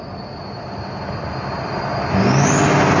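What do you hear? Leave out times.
Built Ford 6.0 Powerstroke diesel with an aftermarket KC turbo.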